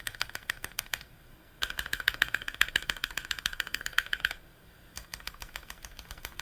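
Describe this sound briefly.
Keychron Q1 mechanical keyboard with lubed Everglide Aqua King linear switches on a polycarbonate plate, with MDA-profile keycaps and foam and silicone case mods, keys tapped in rapid bursts.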